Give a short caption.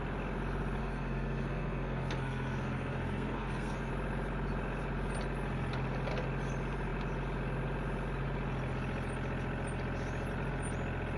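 Tractor engine running at a steady speed, with no rise or fall in pitch and a few faint clicks over it.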